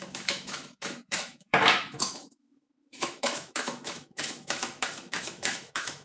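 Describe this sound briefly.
A deck of tarot cards being shuffled by hand.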